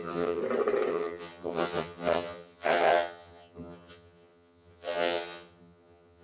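Straw slurping the last of a soft drink from the bottom of an ice-filled paper cup, then ice shifting and rattling in several short noisy bursts as the cup is tipped up to the mouth. The loudest burst comes about two and a half seconds in.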